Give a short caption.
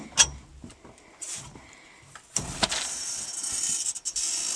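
Chicken feed being given out.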